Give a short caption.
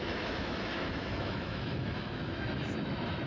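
Jet engine noise from a DC-10 air tanker passing low overhead.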